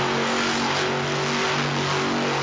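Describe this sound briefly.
Monster truck engines running hard and revving while the trucks spin in dirt.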